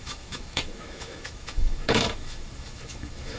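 A chunk of natural deer hair being combed to pull out its underfur: light, quick scratchy strokes, about four a second, then one louder stroke about two seconds in.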